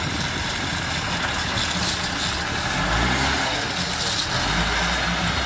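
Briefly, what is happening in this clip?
John Deere 3650 tractor's six-cylinder diesel engine running as the tractor reverses.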